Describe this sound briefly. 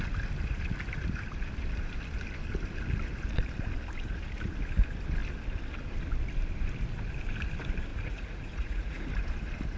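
Water rushing and splashing steadily along the hulls of a wooden strip-planked sailing kayak trimaran under way, over a low rumble.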